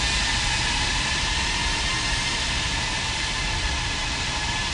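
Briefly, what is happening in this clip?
Wind blowing over the microphone: a steady rushing noise with low rumble, with a faint steady high whine above it.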